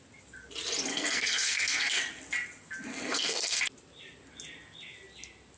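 Water splashing into a steel bowl in two rushes, the second cutting off sharply about halfway through, as a soaked bread slice is squeezed out between the palms.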